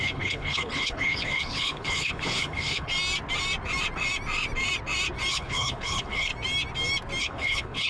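Downy peregrine falcon chicks calling over and over while held in a person's hands, a fast, even run of sharp, high calls at about four a second.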